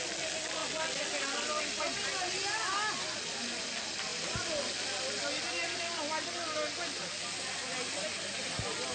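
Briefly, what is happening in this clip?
Pieces of cod frying in oil in a frying pan on an induction hob.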